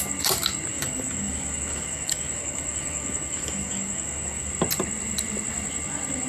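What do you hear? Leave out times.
A few sharp clicks and knocks of a metal drink can being handled on a wooden table.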